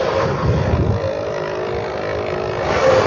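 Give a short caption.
Drive motors of a radio-controlled model tugboat with twin Schottel drives running steadily as it cruises, with a hum over a rushing background.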